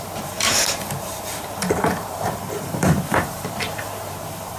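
K'nex plastic rods and connectors clicking as they are snapped together and set down on a wooden table: a few sharp clicks, the loudest two close together about three seconds in.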